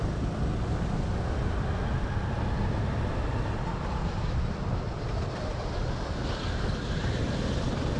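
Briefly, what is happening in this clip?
Sodi RT8 go-kart engine running flat out during a race, its pitch rising and falling with the kart's speed through the corners, over heavy wind buffeting on the microphone.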